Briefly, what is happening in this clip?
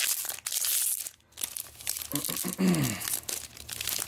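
A foil Magic.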